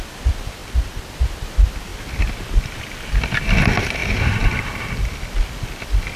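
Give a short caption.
Canoe being paddled through a reed-lined creek.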